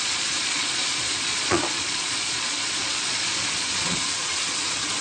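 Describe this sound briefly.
Diced carrot, chayote, garlic and tomato sizzling steadily in hot oil in a frying pan.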